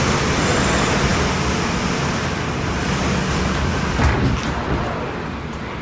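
Typhoon Jebi's storm wind rushing steadily, mixed with driving rain, a dense noise that eases slightly near the end. A brief thump about four seconds in.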